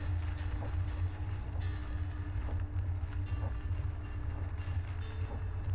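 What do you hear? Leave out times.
Steady low rumble of a car driving, heard from inside the cabin: tyre and engine noise on a rain-wet road.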